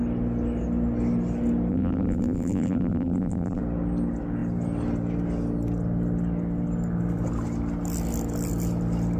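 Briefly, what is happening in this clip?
A motor's steady, even-pitched drone, slowly fading, with scattered faint clicks over it.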